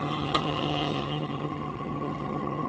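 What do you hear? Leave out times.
A steady low roar of roadside street-stall ambience, with a few sharp taps of a wooden spatula against a nonstick frying pan as chicken is stirred.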